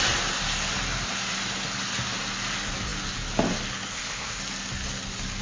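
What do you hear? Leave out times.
Pancake batter poured from a ladle into a hot oiled pan, sizzling.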